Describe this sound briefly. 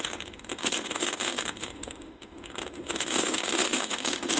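Clear plastic packaging crinkling and rustling as hands unwrap it, with two long spells of dense crinkling.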